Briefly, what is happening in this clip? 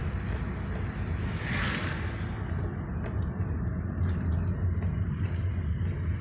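Car interior while driving: steady low engine and road drone.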